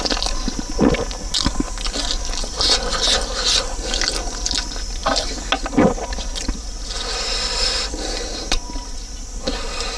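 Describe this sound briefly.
Close-up eating sounds: wet chewing and lip smacking on a mouthful of pork ribs and rice, with fingers squishing and mixing the rice and meat. It is a string of irregular small clicks and crackles.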